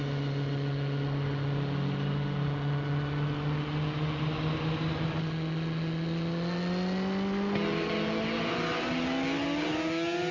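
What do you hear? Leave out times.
Motorcycle engine running at a steady pitch.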